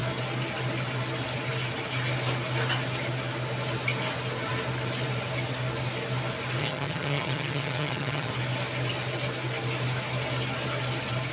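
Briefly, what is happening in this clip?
Chicken pieces deep-frying in a wok of hot oil, a steady bubbling sizzle over a constant low hum.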